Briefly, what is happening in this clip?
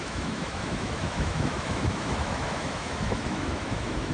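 Ocean surf washing up a sandy beach, a steady rushing noise, with wind buffeting the microphone in irregular low gusts.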